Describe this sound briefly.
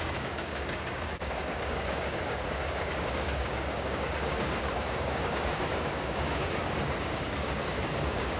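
An R188 subway train running along a steel elevated structure.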